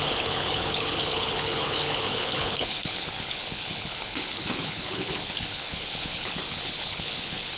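Malpua batter frying in a pan of hot oil: a steady sizzling hiss with scattered small pops and crackles. The sound stops abruptly near the end.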